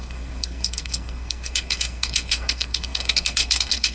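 Typing on a computer keyboard: a few scattered keystrokes at first, then a quicker run of key clicks over the last two seconds or so.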